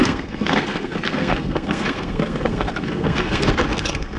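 Mobility scooter rolling over rough yard ground, its tyres crackling and knocking over dry leaves, twigs and bumps in a steady run of short clicks, with wind rumbling on the microphone.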